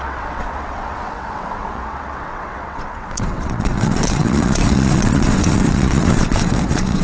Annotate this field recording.
Recorded as part of the 'Put The Needle On The Record' project by Laurence Colbert in 2019.